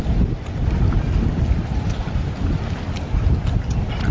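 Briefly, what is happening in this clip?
Wind buffeting the microphone: an irregular, gusty low rumble, with a few faint clicks.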